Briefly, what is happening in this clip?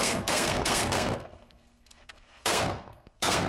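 Rapid semi-automatic gunfire from 5.56 mm AR-15-pattern pistols (PWS MK107 Mod 2), very loud shots in quick strings broken by short pauses.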